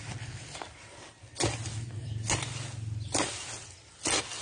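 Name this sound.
hoe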